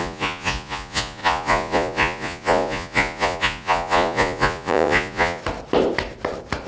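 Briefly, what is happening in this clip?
Hands patting a ball of corn masa between the palms into a tortilla.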